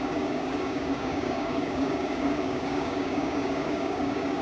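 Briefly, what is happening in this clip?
Sesame seed washing and peeling machine running.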